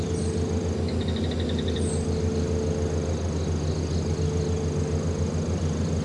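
Outdoor ambience: a steady low rumble under a thin, steady high-pitched tone, with a short bird trill about one and a half seconds in.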